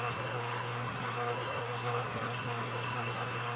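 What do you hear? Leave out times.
Metal lathe running steadily, its drive giving a constant low hum with a few steady whining tones, while the spinning chuck turns bar stock against a hand-ground high-speed steel tool bit.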